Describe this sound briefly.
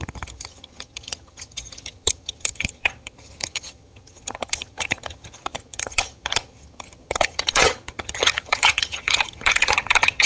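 Hands handling Kinder Joy plastic eggs and their cardboard box, scattered sharp taps and clicks of fingernails on plastic.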